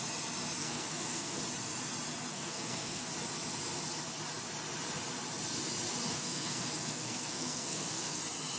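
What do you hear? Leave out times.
Gas brazing torch flame hissing steadily while it holds a steel hammer red-hot for brazing hardfacing cord onto its edges.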